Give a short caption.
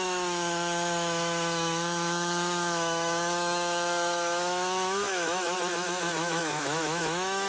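Large chainsaw at full throttle ripping lengthwise through a cedar log.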